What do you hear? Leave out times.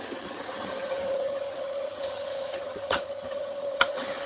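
Dyson upright vacuum cleaner running with a steady motor whine and a high airflow hiss.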